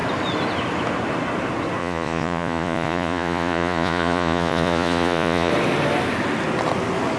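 Fire department pickup truck driving off along a street: a steady rumble of engine and road noise mixed with wind on the microphone.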